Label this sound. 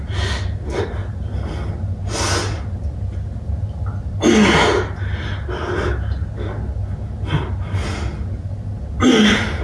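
breathing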